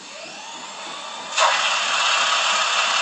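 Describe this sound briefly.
Sound decoder of a Vitrains HO-scale RENFE class 250 electric locomotive playing start-up sounds through the model's small speaker. A whine rises in pitch.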